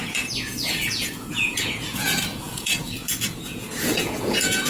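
A few sharp clicks of a wooden stick tapping an iron pitha mould pan. Short falling bird chirps sound about a second in.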